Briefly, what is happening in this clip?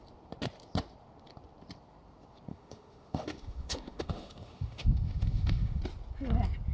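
Scattered sharp knocks of a football being kicked and trapped, and of shoes on tarmac.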